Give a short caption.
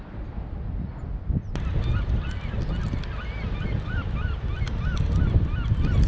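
Wind rumbling on the microphone.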